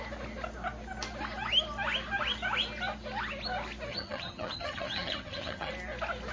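Guinea pigs squeaking: a rapid run of short rising squeaks, several a second, busiest in the middle stretch.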